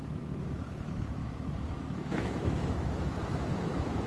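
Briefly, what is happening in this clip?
Small ocean waves breaking and washing up a sandy beach.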